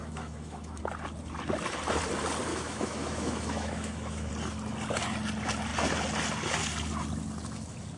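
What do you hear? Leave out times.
German Shepherd dogs panting and moving about.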